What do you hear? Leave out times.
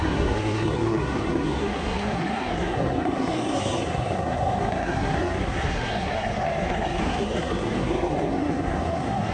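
Go-kart motor heard from the driver's seat while lapping an indoor track.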